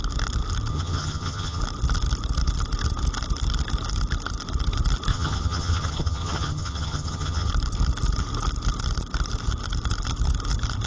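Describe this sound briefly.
Steady noise of a car driving through heavy rain: engine and tyres on a wet road, with no distinct knocks or bangs.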